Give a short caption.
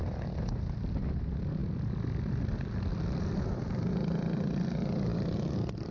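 Mini bike's small engine running hard under racing load, its pitch climbing and dropping again and again as the throttle opens and closes through the course.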